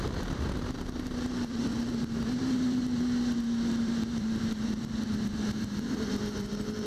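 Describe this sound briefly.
Suzuki GSX650F's inline-four engine running under way, with wind rushing over the microphone.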